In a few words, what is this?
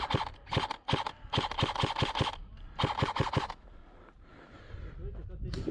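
airsoft gun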